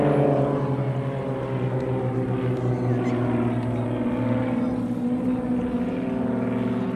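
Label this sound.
propeller plane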